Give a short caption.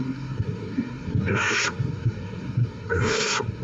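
Barn owl owlets giving their hissing, snore-like calls.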